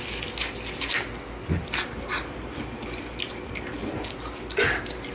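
A few faint, scattered clicks and crunches over quiet room tone, with a louder one near the end.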